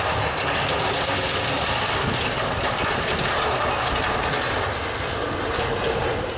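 City snowplow dump truck driving past with its blade down, a steady engine-and-scraping noise with a few light clanks.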